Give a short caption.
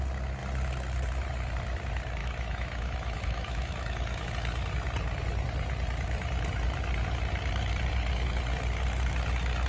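Farm tractor engine pulling a weighted sled at a tractor pull.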